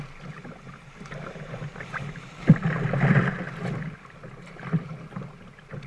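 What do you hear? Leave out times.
Kayak being paddled down a river: water splashing and lapping at the hull, with paddle strokes and small knocks, louder in uneven swells.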